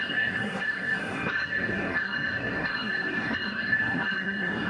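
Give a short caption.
Passenger train running past.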